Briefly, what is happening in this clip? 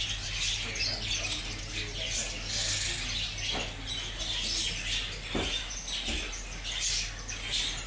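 Many small caged birds chirping together in a dense, continuous chatter.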